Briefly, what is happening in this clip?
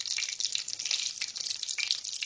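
Hot oil sizzling and crackling as breadcrumb-coated potato patties deep-fry in a pot.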